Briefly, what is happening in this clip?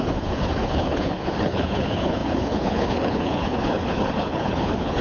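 Freight train cars rolling past: steel wheels running on the rails make a steady, unbroken rolling noise.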